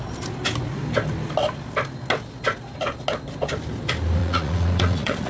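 Chopped green masala ingredients dropping from a plastic food-processor bowl into an empty non-stick pot: a string of small irregular clicks and taps, about three or four a second. A low steady hum runs underneath and grows louder about four seconds in.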